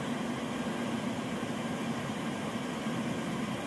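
Steady whirring hum and hiss of an electric kettle heating water from an EcoFlow Delta portable power station under a load of about 1400 watts, the water not yet at the boil.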